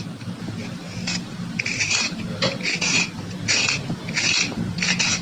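A coloured pencil being turned in a small handheld plastic pencil sharpener: faint, repeated scraping strokes as the blade shaves the wood and lead, about one to two a second, getting louder toward the end.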